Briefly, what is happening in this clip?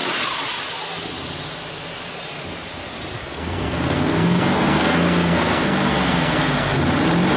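Unlimited Super Stock pulling tractor's turbocharged engine running flat out under the load of the sled.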